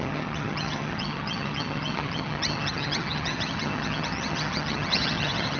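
Birds calling in quick runs of short, high chirps, the loudest about five seconds in, over a steady low background rumble.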